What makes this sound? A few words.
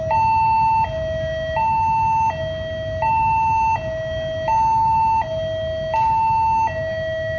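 crossing siren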